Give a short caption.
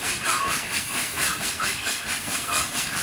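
LNER A4 Pacific 60009 'Union of South Africa', a three-cylinder steam locomotive, working along at speed, heard close up from its cab side.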